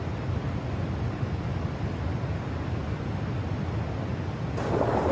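Steady rush of white water pouring over river rapids and falls. Near the end it switches abruptly to a louder, brighter rush.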